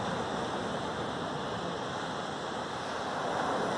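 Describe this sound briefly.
Ocean surf breaking and washing onto a sandy beach.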